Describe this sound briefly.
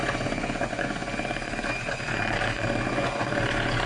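Electric hand mixer beating eggs and sugar in a plastic bowl.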